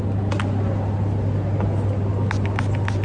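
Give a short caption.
A plastic pump-spray bottle of hand sanitizer being handled and pumped over an open palm.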